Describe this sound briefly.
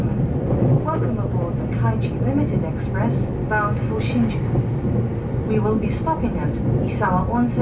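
Cabin noise inside a running E353-series limited express electric train: a steady low rumble from the wheels on the rails and the running gear, with people's voices over it.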